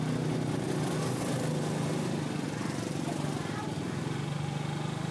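A small motor running steadily with a constant hum, under an even hiss.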